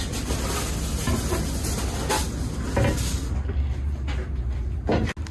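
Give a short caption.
Thick batter stirred and scraped in a large metal bowl with a wooden paddle, knocking against the bowl.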